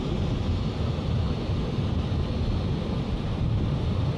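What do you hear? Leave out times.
Steady outdoor background noise with faint far-off voices.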